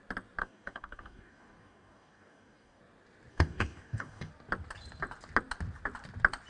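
Table tennis ball clicks. A few single bounces and a quick run of quickening bounces come about a second in. After a short quiet spell, a fast rally of ball strikes on rackets and table starts about three and a half seconds in.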